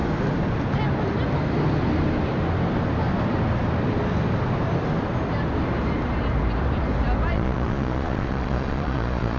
Stadtkern, Essen, Deutschland - essen, main station, traffic underpass
In einer Verkehrsunterführung unter den Eisenbahnschienen. Die Klänge von Verkehr und Menschen die vorbeiziehen.
Inside a traffic underpass under the railway tracks. The sounds of traffic and people passing by.
Projekt - Stadtklang//: Hörorte - topographic field recordings and social ambiences